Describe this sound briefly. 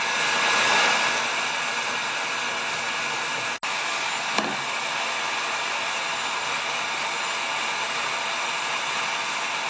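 Heat gun blowing steadily, an even rushing hiss of fan and hot air.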